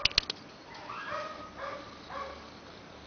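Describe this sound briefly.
Kittens mewing in a series of short, high calls.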